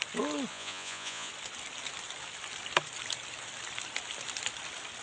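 Light drizzle falling on water and grass: a steady soft hiss with many small scattered drop ticks. A brief human voice sound comes about half a second in, and a single sharp click about three seconds in.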